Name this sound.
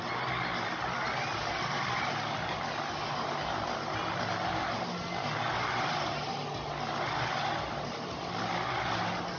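motorcycle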